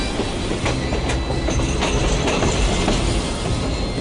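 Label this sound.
train wheels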